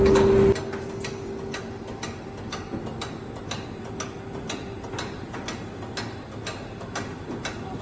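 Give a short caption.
Haton bread-line machinery running.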